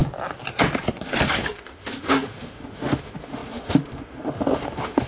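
Plastic shrink-wrap crinkling and rustling, with scattered taps and knocks as a cardboard trading-card box is handled and its lid lifted off.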